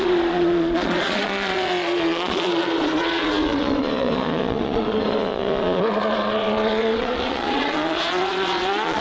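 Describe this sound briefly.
Porsche 991.2 RSR's 4.0-litre flat-six race engine with open exhaust, loud.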